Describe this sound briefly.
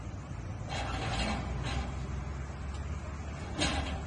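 Heavy diesel vehicle engine running steadily under load, with several short hisses of released air breaking in.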